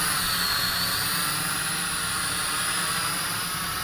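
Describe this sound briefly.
JJRC H8D quadcopter's four motors and propellers buzzing with a steady whine as it hovers and drifts overhead, the tone wavering up and down as it moves.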